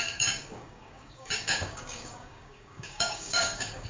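Spoons clinking and scraping against plates during a meal, in three short clusters of sharp clinks about a second and a half apart.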